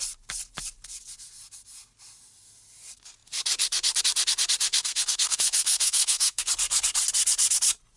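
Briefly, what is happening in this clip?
Sandpaper rubbed over the wood of an old razor case, sanding off leftover leather fibres and old glue.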